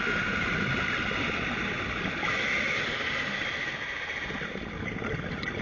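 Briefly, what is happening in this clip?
Scuba divers' regulator breathing and exhaled bubbles heard underwater through a sealed camera housing: a steady muffled rushing and gurgling.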